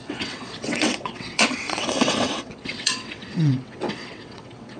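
Close-up eating sounds: sharp wet lip smacks and crunchy bites, with a short stretch of crunching about two seconds in. A brief hummed "mm" comes a little past the middle.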